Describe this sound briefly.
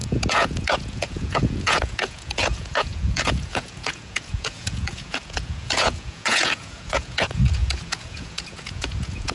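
A ladle tapping and scraping against a clay cooking pot as chopped greens are mixed with fresh grated coconut: a quick, irregular run of sharp taps.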